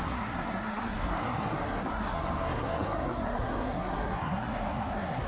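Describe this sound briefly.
Steady road traffic noise: cars passing on a busy city street.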